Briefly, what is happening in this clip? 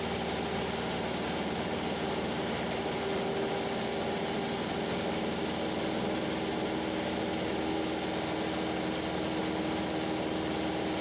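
Cessna 150's four-cylinder Continental O-200 engine and propeller in steady cruise, heard from inside the cockpit as a loud, even drone with airflow noise.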